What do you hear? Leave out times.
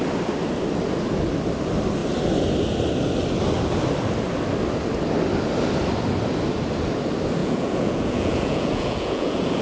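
Ocean surf breaking and washing over a rocky shoreline in a steady, continuous rush, with wind buffeting the microphone.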